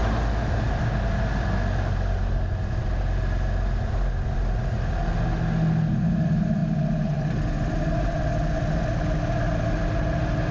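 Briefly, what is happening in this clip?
Harley-Davidson Dyna Low Rider's air-cooled V-twin running under way on a track, heard from on board the motorcycle. The engine note shifts up and down in steps as the throttle and speed change.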